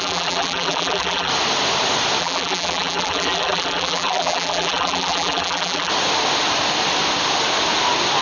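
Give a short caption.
Steady rushing and splashing of water from an outdoor fountain pool.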